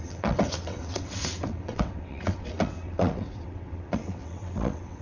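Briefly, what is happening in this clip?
Plastic lids pressed onto food storage containers and the containers set down and slid on a countertop: a string of separate clicks and knocks.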